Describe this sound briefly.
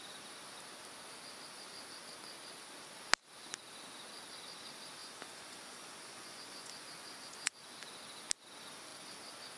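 Hardwood bonfire crackling, with about a dozen sharp pops of burning wood at irregular intervals, over the steady rush of a mountain stream.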